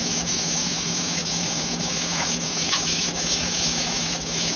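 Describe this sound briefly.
Airbrush spraying acrylic paint: a steady hiss of compressed air that cuts out briefly a few times as the trigger is let go, over a low steady hum.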